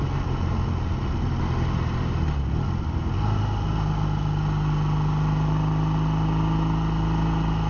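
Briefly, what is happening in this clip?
1956 Triumph T110's 650 cc parallel-twin engine running steadily under way.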